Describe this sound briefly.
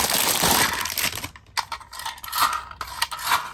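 Plastic and die-cast toy cars being handled on a wooden floor: repeated clicks and knocks as they are set down and bumped together, with longer scrapes and rolling as they are pushed along.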